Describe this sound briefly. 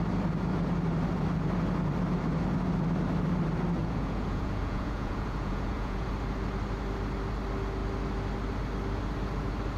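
Fire engines idling with a steady low rumble.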